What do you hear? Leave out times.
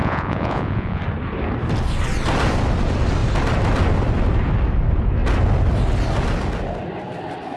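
Heavy rumble of jet aircraft and exploding bombs.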